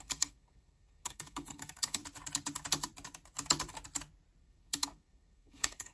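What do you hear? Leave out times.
Typing on an Omoton KB066 compact Bluetooth keyboard.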